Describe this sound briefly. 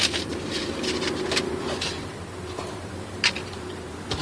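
Phone handling noise: fabric rubbing against the microphone and a few scattered light clicks and knocks, over a faint steady hum.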